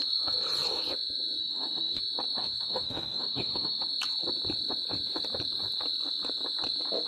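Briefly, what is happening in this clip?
Insects chirring in a steady high-pitched drone, with close-up chewing noises of a person eating: many small clicks and wet mouth sounds.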